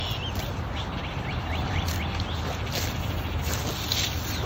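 Cattle grazing close by, tearing and cropping grass, with small birds chirping faintly and a low steady rumble underneath.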